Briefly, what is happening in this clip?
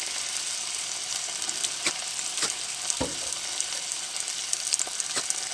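Bacon and bread frying gently in a pan on low heat, a steady sizzle with scattered crackles and pops.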